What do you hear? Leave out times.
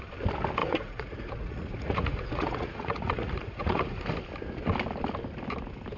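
Mountain bike rolling fast down a dirt forest trail.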